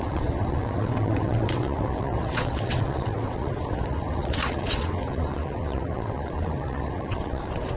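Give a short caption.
Kitchen knife cutting on a wooden cutting board: scattered sharp taps, some in quick pairs, over a low steady background.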